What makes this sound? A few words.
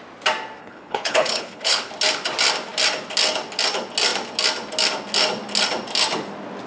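ratchet wrench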